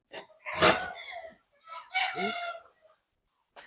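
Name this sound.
rooster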